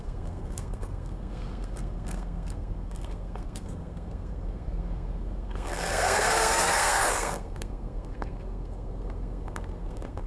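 A Makita top-handle battery chainsaw is run once, for about a second and a half, past the middle; its motor whine rises and then falls as it spins up and coasts down. Under it runs a steady low rumble with faint clicks.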